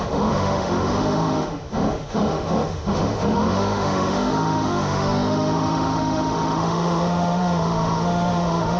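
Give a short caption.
Off-road race vehicle's engine at full throttle, revving up and down through the gears.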